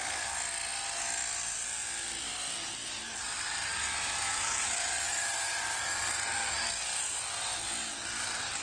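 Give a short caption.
Sheep-shearing handpiece running steadily as its comb and cutter clip through the fleece in long blows along the sheep's back: a continuous hissing mechanical buzz.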